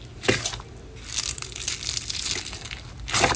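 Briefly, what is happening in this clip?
Hands squeezing, stretching and pressing slime in a bowl: sticky pops and crackles.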